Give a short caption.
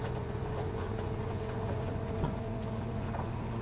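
Scania R580 truck's V8 diesel engine running at steady revs while driving.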